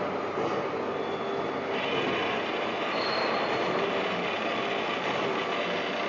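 The small motors and gearing of a mechanical nativity scene running steadily, with a higher whir joining about one and a half seconds in and a sharp click near the end.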